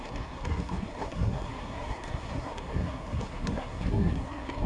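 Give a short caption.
Mountain bike descending fast on a dirt singletrack: wind buffeting the microphone over the rumble of knobby tyres on dirt, with occasional knocks as the bike goes over bumps.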